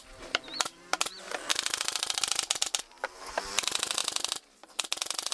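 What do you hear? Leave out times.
Pneumatic brad nailer shooting nails into plywood panels.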